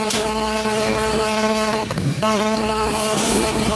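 A steady electrical buzz: one pitched hum with many overtones that starts suddenly, cuts out briefly about halfway through, then resumes.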